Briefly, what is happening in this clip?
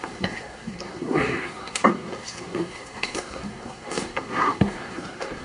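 Close-up eating sounds: chewing, lip smacks and wet mouth clicks as rabbit adobo is bitten and eaten by hand, with a few sharper smacks scattered at irregular moments.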